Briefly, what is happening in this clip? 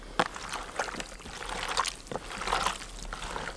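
Raw chunks of heart being kneaded by hand in a plastic tub, wet squelching and slapping in quick irregular bursts.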